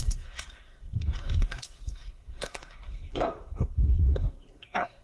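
Irregular sharp clicks and knocks of hand tools and metal parts being handled, with dull low thumps between them.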